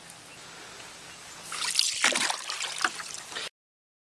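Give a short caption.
Water sloshing and trickling close to the microphone over a faint steady hum.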